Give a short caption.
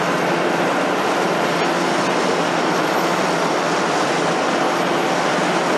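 Liebherr R960 demolition excavator's 250 kW diesel engine running steadily under hydraulic load as its demolition attachment breaks and moves concrete rubble.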